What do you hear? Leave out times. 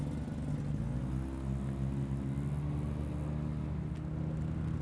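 Mazda RX-4's rotary engine running as the car pulls slowly away.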